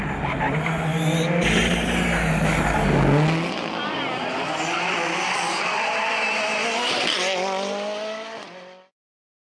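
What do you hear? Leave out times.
Ford Fiesta R5 rally car's turbocharged four-cylinder engine revving hard through corners, the pitch climbing and dropping again and again with gear changes.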